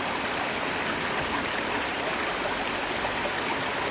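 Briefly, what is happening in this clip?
Shallow woodland stream running over rocks.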